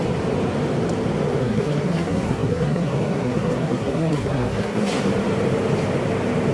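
Three-phase exhaust fan running steadily at its low speed: a constant hum of motor and moving air with a faint steady tone. A brief rustle about four and a half seconds in.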